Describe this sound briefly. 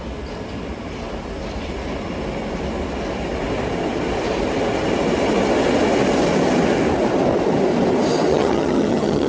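Subway garbage train hauled by retired R42 cars rumbling through an underground station. It grows louder as it approaches and passes.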